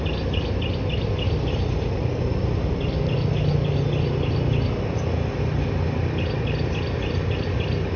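Outdoor ambience: a steady low rushing noise with insect chirping on top, short high pulses five or six a second in trains of about a second that recur every few seconds.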